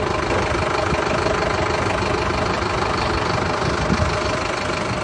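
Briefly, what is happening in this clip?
Strong sandstorm wind blowing steadily, with a vehicle engine running underneath.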